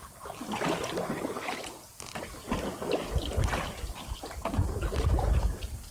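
Wind rumbling on the microphone over faint water sounds from a paddled raft, with faint distant voices. The rumble is strongest in the second half.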